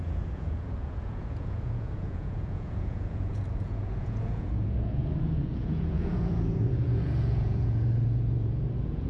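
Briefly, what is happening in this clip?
City street traffic with cars passing.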